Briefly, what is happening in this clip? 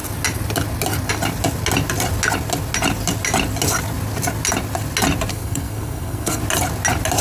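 Chopped onions and garlic sizzling as they fry in oil in a pot, stirred with a spatula that clicks and scrapes against the pot again and again.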